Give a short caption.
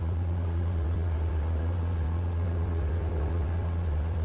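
Cessna 172's piston engine and propeller at climb power, heard from inside the cockpit: a steady low drone that holds one pitch.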